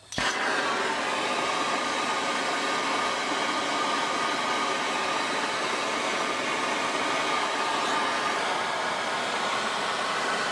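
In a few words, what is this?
gas torch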